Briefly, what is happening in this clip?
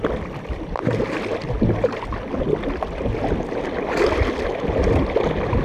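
Canoe paddles dipping and pulling through lake water in repeated strokes, with splashing and water washing along the hull.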